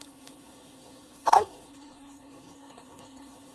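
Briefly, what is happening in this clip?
Sandpaper rubbing faintly over a carved Japanese red oak shift knob held in the hand, under a steady low hum.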